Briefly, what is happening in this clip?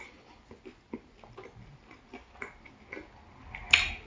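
Close-miked chewing of a bite of thin-crust cheese pizza: soft, irregular wet mouth clicks. A plastic water bottle is handled.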